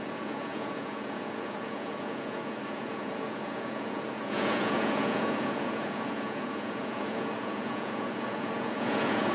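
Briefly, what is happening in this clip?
Boxford metal lathe running steadily with a motor and gear hum, the tool facing and skimming a spinning workpiece. Several louder stretches with a high hiss come as the tool cuts.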